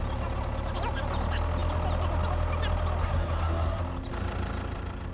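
Tractor engine running at idle with a steady, low chugging; the sound shifts briefly about four seconds in.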